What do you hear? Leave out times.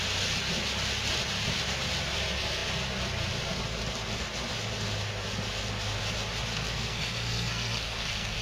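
Model trains running on an HO/N scale layout: a steady whirr and rumble of small electric motors and wheels on track.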